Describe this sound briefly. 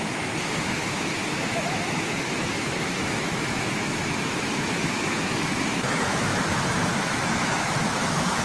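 Rushing whitewater of a swollen river's rapids: a steady noise that grows gradually louder.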